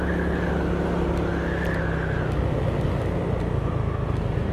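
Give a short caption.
Steady low hum of a vehicle's engine and road noise while driving, with a faint wavering whine above it.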